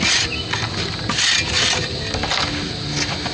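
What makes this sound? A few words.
shovel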